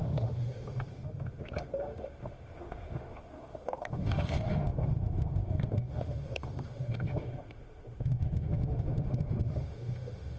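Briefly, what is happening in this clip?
Scuba diver breathing through a regulator underwater.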